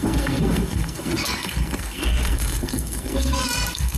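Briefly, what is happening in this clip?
Newborn goat kids bleating.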